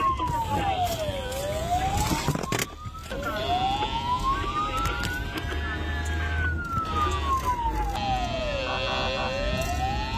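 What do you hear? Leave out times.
Police car siren on a slow wail, its pitch repeatedly rising and falling.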